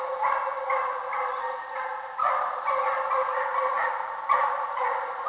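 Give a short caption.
Two Russian hounds in full cry on a hare's trail: a continuous chorus of overlapping baying voices.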